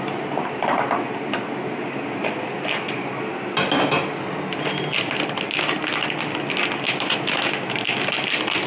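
Thin plastic sheet crinkling as it is handled and twisted around a chocolate-coated date: a few scattered rustles at first, then dense, rapid crackling from about halfway through.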